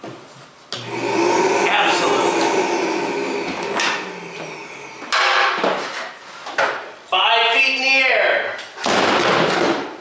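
Ozone generator's motor switched on about half a second in, running with a steady hum that fades out a few seconds later. It is followed by sudden loud stretches of noise and a short voice.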